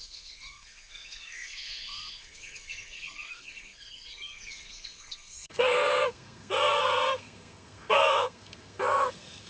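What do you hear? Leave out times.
Birds calling in three spliced clips. First comes a busy chorus of small high chirps.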